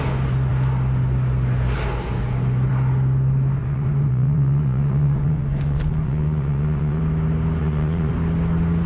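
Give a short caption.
Car engine and road noise heard from inside the cabin while following a bus. The engine hum rises slowly in pitch as the car accelerates.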